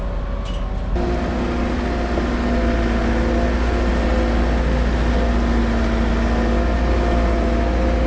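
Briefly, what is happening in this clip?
A vehicle engine running.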